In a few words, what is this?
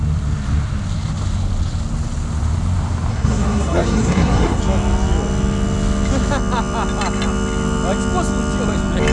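car engine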